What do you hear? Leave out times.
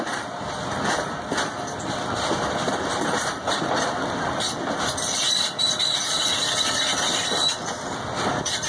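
Passenger train coach running over the rails, its wheels rumbling and clicking over rail joints and points.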